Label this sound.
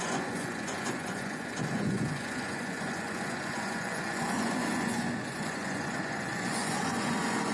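concrete mixer engine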